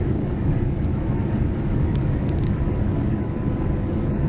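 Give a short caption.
Inside the cabin of a Boeing 787-9 beside its Rolls-Royce Trent 1000 engine on approach: a steady low roar of engine and airflow, with a faint whine that slowly drifts in pitch.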